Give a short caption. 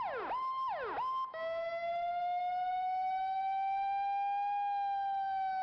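Emergency vehicle siren, loud.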